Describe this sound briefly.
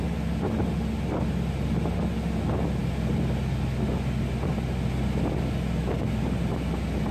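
Small motorboat under way, its engine running at a steady pitch. Wind noise on the microphone and irregular splashes of water against the hull.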